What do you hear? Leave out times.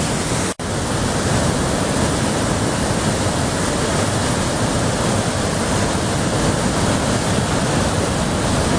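A river in flood after heavy rains pouring over rocky falls and rapids: a loud, steady rush of whitewater.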